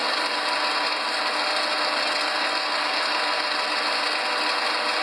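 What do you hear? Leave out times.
Soya protein extruder processing line machinery running steadily: a dense, unbroken mechanical clatter with a steady hum, as the extruded chunks pour out of the discharge chute.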